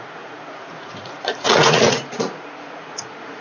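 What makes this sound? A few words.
kitchen clatter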